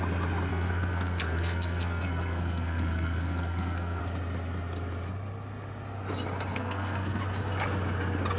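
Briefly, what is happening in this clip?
Heavy diesel earthmoving machinery working: a steady, loud low engine drone with frequent metallic clanks and rattles, the engine note changing abruptly a few times.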